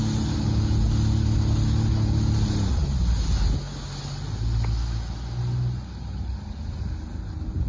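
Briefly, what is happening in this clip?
Jet ski engine running at a steady high pitch, with wind buffeting the microphone and water rushing past.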